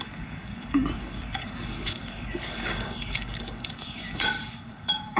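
Screwdriver prying at a clutch-cable clip on a motorcycle frame: small scrapes and clicks, then a sharp click with a brief ring about four seconds in as the clip snaps off and goes flying.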